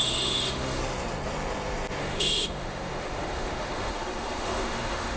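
Motorcycle riding through road traffic: a steady rumble of engine and wind, with a high vehicle horn sounding until about half a second in and again briefly near the middle.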